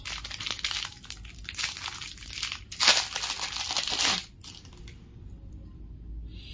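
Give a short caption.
Plastic jewellery packets crinkling and rustling as they are handled, in irregular bursts with pauses.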